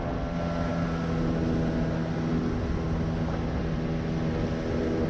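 Small outboard motor pushing an inflatable dinghy along at a steady speed: an even engine hum that holds one pitch, over a rough low rumble.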